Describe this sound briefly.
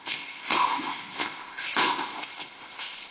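Tennis rackets striking the ball in an indoor tennis hall.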